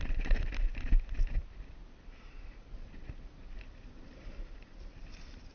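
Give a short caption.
Footfalls and brushing through dry prairie grass picked up by a body-worn camera, with wind on the microphone.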